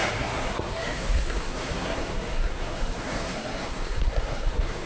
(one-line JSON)
{"title": "Orlando Airport, Florida, Security, Machinery", "date": "2010-06-10 23:25:00", "description": "Orlando Airport, Florida, Going through security and waiting at terminal. Machinery, Institutional design. Field", "latitude": "28.44", "longitude": "-81.32", "altitude": "25", "timezone": "America/New_York"}